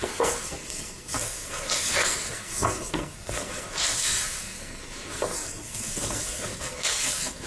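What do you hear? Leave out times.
Pages of a large hardcover comic album being turned by hand: repeated paper rustles and slides as the pages are leafed through.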